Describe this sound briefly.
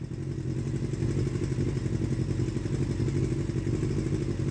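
Motorcycle engine idling through a homemade slip-on muffler, with about seven quick throttle blips, each revving up sharply and dropping back to idle.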